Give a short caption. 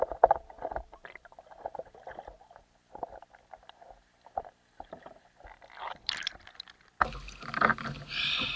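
Sea water slapping and sloshing against a fishing kayak.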